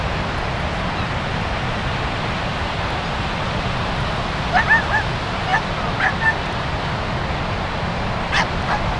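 Steady wash of sea waves breaking on the beach. A dog barks several times in a quick run about four and a half seconds in, and again once or twice near the end.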